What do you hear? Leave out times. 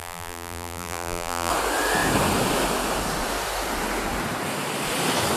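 Sea waves washing onto a sandy beach.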